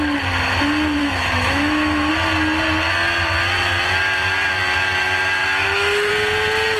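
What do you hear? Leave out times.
In-car sound of a winged sprint car's engine on a dirt oval.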